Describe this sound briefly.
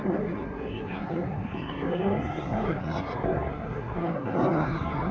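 Indistinct, distant chatter of several voices over a steady outdoor background, with no clear words.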